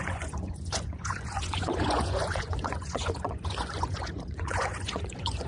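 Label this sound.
kayak paddle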